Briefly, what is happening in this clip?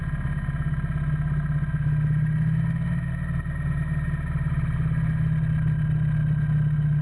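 Motorcycle engine running steadily while riding along at road speed, heard from the bike itself.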